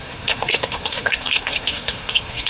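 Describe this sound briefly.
Brush working thick wet acrylic paint onto a canvas.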